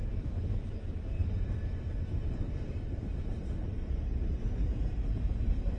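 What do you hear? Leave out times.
Double-stack intermodal freight train's well cars rolling past, steel wheels on rail making a steady low rumble.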